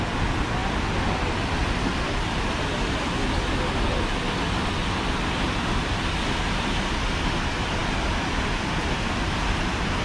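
Steady rushing of a large waterfall heard close by: an even, unbroken noise spread across low and high pitches.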